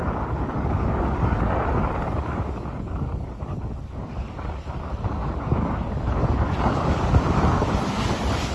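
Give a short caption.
Wind buffeting the microphone over surf breaking and washing onto a rocky shore.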